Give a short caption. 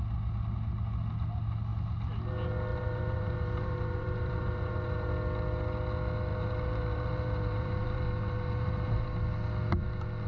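Motor vehicle engine idling with a steady low hum.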